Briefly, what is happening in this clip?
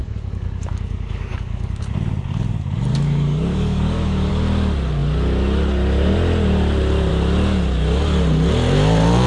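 Polaris RZR side-by-side's engine working up a steep rocky climb.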